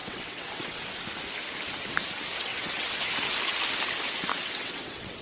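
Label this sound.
stream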